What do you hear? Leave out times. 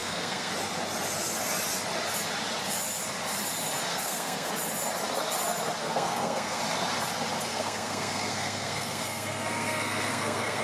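InterCity 125 HST passing at speed: the diesel engine of the leading Class 43 power car hums louder as it approaches.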